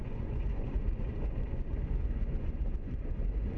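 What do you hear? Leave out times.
Zenith CH 701 light aircraft's engine and propeller running steadily while taxiing on a grass strip, heard inside the cockpit as a loud, even drone.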